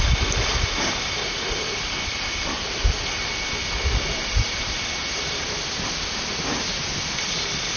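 Steady high-pitched drone of insects in a summer field, with a few low thumps on the microphone near the start and again around two and a half to four and a half seconds in.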